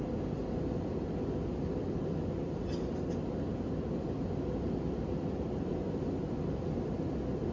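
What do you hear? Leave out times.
Steady jet engine and airflow noise heard inside an airliner cabin, a deep even roar that holds the same level throughout.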